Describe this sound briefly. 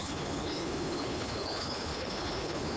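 Thin high whine of a Yak-55 model aircraft's motor flying overhead, gliding up and down in pitch as the throttle and distance change, over a steady outdoor background hiss.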